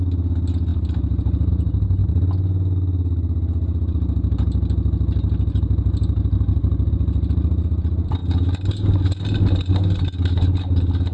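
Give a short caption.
Can-Am Outlander ATV engine running steadily at a low, even speed while towing an empty Kellfri forestry trailer, with the trailer's metal frame clattering and rattling over rough ground.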